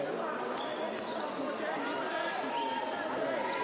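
Live basketball game sound in an arena: a basketball being dribbled on the hardwood court under a steady murmur of crowd and player voices, with a few short high squeaks.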